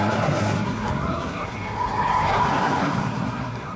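Roller coaster train rumbling loudly along its track, with thin high tones gliding up and down over the rumble.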